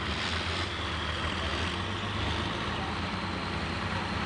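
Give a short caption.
International Harvester hot stock pulling tractor's turbocharged diesel engine working under full load as it pulls the sled, its pitch rising and falling.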